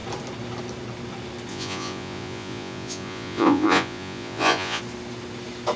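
Hand tools (wire strippers and pliers) clicking and clacking as they work on electrical wire. A pair of sharp clicks comes about three seconds in and another a second later, with a few faint ticks between, over a faint steady hum.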